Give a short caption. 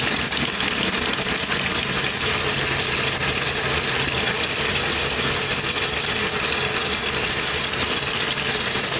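Tap water running steadily into a bathroom sink while hands are rubbed together under the stream during a hand wash.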